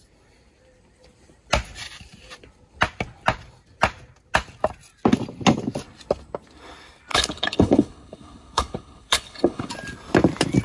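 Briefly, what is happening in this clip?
Hatchet chopping kindling on a wooden stump: dozens of sharp, irregular blows of blade on wood, some running into a brief crackle as the stick splits.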